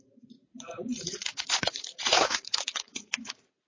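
Trading card pack wrapper crinkling and cards being rustled and flicked through by hand, a run of dense crackling and clicks from about a second in until shortly before the end.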